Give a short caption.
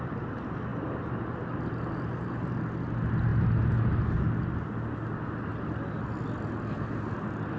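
Steady wind noise on the microphone over open water.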